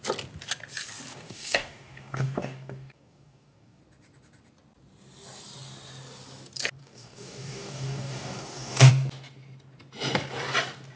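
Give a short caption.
Hand-tool work on plasterboard: a tape measure and pencil scraping and rubbing on the board.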